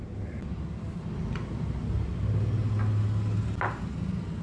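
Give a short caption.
A few light knocks and clinks of dishes and fruit being handled on a kitchen counter, four in all.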